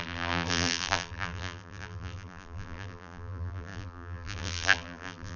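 20-inch trials bike ridden on rock: scattered sharp clicks and knocks of tyres, chain and freewheel against stone, with short hissing bursts around half a second in and a sharper one about four and a half seconds in.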